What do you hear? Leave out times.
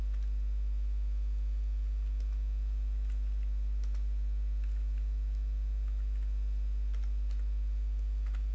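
Computer keyboard being typed on, with scattered irregular key clicks. Under them runs a loud, steady low electrical mains hum.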